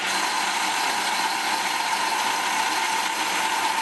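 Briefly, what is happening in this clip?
Kunaver "700" metal lathe from 1941–42, belt-driven by its small electric motor, running steadily with its gears whirring.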